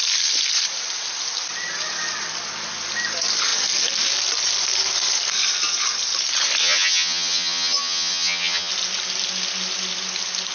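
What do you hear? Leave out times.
Potato chunks sizzling in hot oil in a metal kadai while a metal spatula stirs and scrapes them around the pan. The sizzle switches abruptly between loud and softer stretches.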